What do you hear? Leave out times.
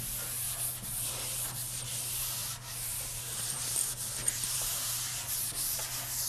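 Steady rubbing and scratching against a lecture board, over a constant low electrical hum.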